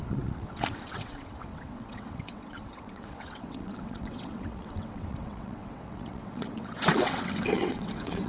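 A dog wading in shallow muddy water, with a loud burst of splashing about seven seconds in as it plunges its head under to grab something on the bottom.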